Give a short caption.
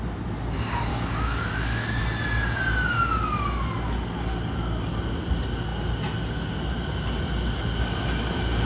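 JR East 209-series electric train pulling away from the platform.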